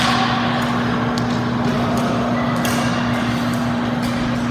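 Badminton rackets striking a shuttlecock in a rally: a sharp hit at the start and a louder one near the end, with fainter hits between, over a steady low hum. Brief shoe squeaks on the court floor come in around the middle.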